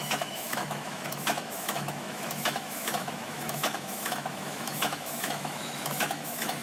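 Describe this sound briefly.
Metal-fittings factory machinery running steadily.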